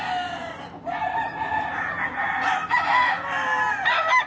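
Gamecock roosters crowing: long drawn-out crows that fall in pitch at the end, several overlapping one another.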